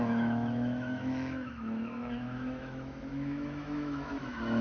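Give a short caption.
A car spinning its tyres in a sustained burnout: the engine is held at high revs.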